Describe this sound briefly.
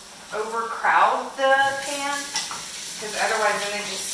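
Mushrooms sizzling in hot oil in a frying pan as they are stirred with a wooden spoon.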